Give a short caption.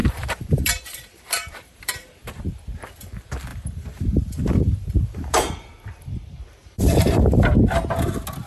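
Wooden folding chairs being picked up, folded and carried, with irregular knocks, clatter and footsteps on a concrete patio.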